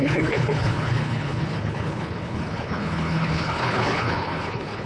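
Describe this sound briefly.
Passing road traffic.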